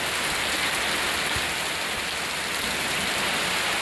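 Heavy rain falling steadily, an even hiss of a downpour.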